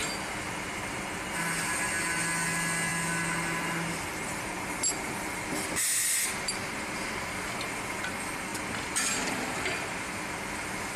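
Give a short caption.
Automatic circular-saw cutting and chamfering machine running through its cutting cycle on metal bar stock: a steady machine hum.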